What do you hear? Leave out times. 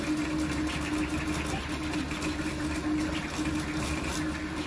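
Large toolchanger 3D printer printing at high speed: a steady hum with a rapid, busy buzz of the motors as the print head darts back and forth.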